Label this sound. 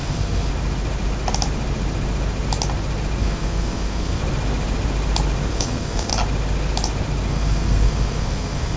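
computer mouse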